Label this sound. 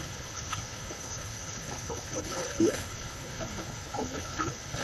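chicken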